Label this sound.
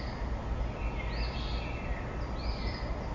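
bird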